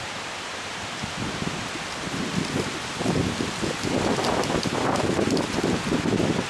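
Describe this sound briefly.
Wind gusting and rustling leaves, with wind buffeting the microphone.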